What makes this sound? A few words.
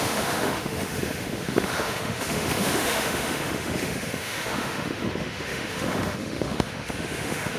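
sea waves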